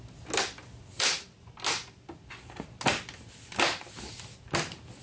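Plastic snap clips of a flat-panel monitor's casing clicking into place as the edges are pressed down by hand: a series of sharp snaps, about one every half to one second.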